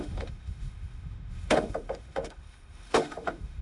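Axe chopping firewood: three sharp blows into a log about a second and a half apart, each followed by a brief splintering crackle. A low wind rumble on the microphone runs underneath.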